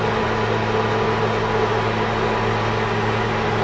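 Steady machine hum: a low, unchanging drone with a few fixed tones over a soft hiss.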